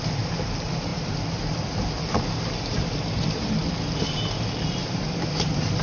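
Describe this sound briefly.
Mutton pieces sizzling steadily in a kadai as they are fried down with their spices (bhuna), with a few short scrapes and knocks of a wooden spatula against the pan.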